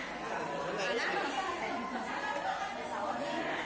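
Background chatter of many people talking at once in a large hall, the voices overlapping with no single one standing out.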